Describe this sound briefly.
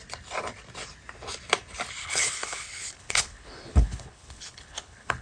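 Clear plastic binder sleeves crinkling and rustling as photocards are pushed into their pockets, with many irregular soft clicks and a few louder taps.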